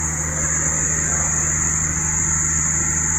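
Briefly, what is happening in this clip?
A steady high-pitched whine over a low hum, unchanging throughout, with no distinct knocks, rustles or strokes standing out.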